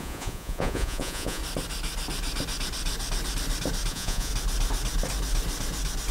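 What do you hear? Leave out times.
Super fine wire wool rubbing quickly on a small metal three-jaw lathe chuck, scrubbing off corrosion: a faint, steady scratchy hiss.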